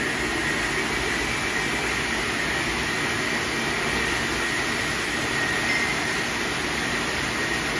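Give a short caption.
Metal lathe turning a bar under a stream of coolant.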